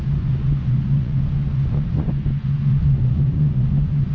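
Tour boat's engine running steadily at cruising speed, a constant low drone, with the rush of the wake along the hull and wind on the microphone.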